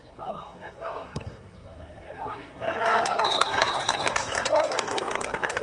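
Sideline voices calling out, a single sharp thud of a football being struck about a second in, then from about halfway a loud burst of cheering, shouting and clapping with a short high whistle: spectators and players celebrating a goal.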